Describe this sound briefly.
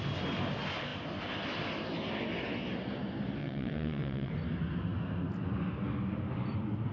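Bombardier Challenger 350 business jet taking off, its two Honeywell HTF7350 turbofans at takeoff thrust. A high whine falls in pitch as the jet rolls past.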